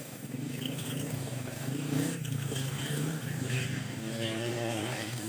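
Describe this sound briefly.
Dirt bike engines running on a downhill trail.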